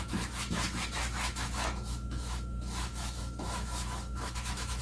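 Paintbrush scrubbing black paint across a canvas: faint, scratchy back-and-forth strokes, several a second.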